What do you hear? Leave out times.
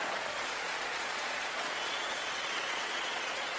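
Audience applauding in a large hall, a steady even clatter.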